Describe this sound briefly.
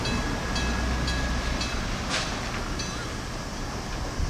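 Street traffic on a road shared with Enoden tram track: an Enoden electric train moving off into the distance while cars drive past.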